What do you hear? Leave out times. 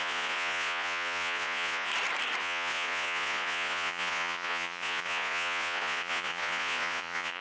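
Steady, dense applause from an audience, with the people on stage clapping along, closing a thank-you speech.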